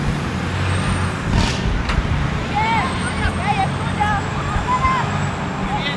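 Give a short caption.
Open-air field hockey pitch ambience: a steady low hum under a noisy background.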